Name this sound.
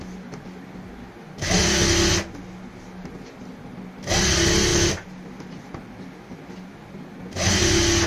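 sewing machine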